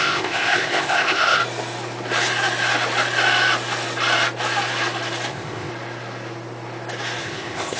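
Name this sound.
robot arm motors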